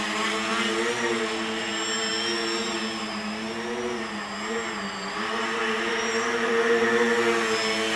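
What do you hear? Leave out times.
RC tricopter's three electric motors and propellers buzzing in flight, the pitch wavering as the throttle is worked.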